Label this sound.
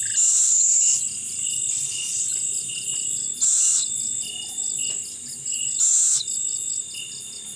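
owlet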